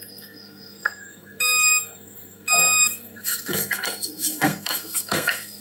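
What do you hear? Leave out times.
A multimeter in continuity mode gives two short beeps as its probe is held on the HD7970's power-phase MOSFET area, the tone used to flag a short on the card's power rail.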